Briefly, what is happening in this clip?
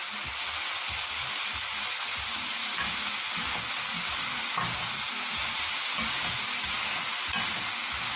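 Sliced vegetables sizzling steadily in a pan over high heat while a wooden spatula stirs them, with scattered light clicks and scrapes of the spatula against the pan.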